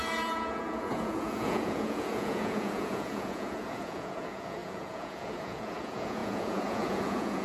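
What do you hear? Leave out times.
Keihan 6000 series electric train passing through the station at speed without stopping.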